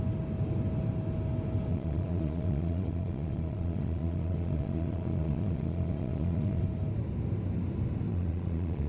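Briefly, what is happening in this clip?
Steady cabin noise inside a Boeing 767-400 on approach with flaps extended: a loud, low rumble of the engines and air rushing past the airframe.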